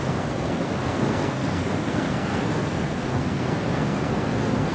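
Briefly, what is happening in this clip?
Torrential rain and strong wind of a severe tropical cyclone, a loud, steady noise with no let-up.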